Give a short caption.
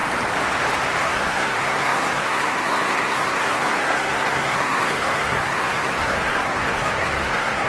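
Concert audience applauding.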